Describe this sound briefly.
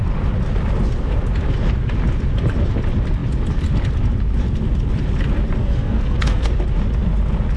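Steady wind rumble on the microphone.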